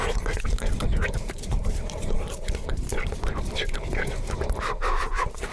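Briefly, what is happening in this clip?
Close-miked, unintelligible ASMR whispering into a pair of microphones, with many crisp clicks and hand rustles right at the mics.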